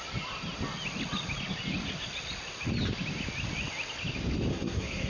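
Several small birds chirping and twittering, short rising and falling calls overlapping one another, over irregular low rumbling noise, with one sharp click near the end.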